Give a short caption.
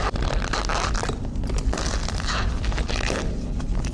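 Hands squeezing and crumbling soft gym chalk blocks packed in cornstarch: a run of uneven crunching and squeaky crushing of the powder and chalk.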